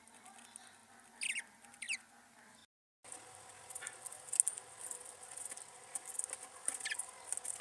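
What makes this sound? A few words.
budgerigar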